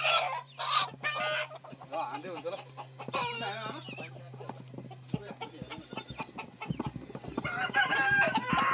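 A chicken squawking and clucking in distress as it is caught and carried by hand, in repeated bursts, loudest near the end.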